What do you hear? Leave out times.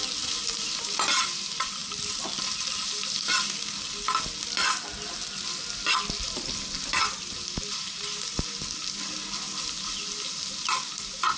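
Sliced green peppers sizzling in a little oil in a frying pan, with a metal spatula clicking and scraping against the pan as they are stirred.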